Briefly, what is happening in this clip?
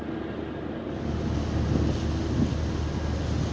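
Steady rush of wind on the microphone and sea water streaming past a moving ship's hull, over a low, constant hum from the ship.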